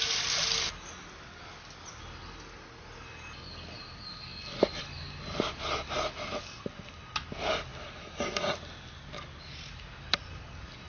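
Tap water splashing onto raw chicken in a metal colander for about a second, then a knife slicing raw chicken breast on a wooden cutting board, with several sharp knocks of the blade against the board and short scraping cuts.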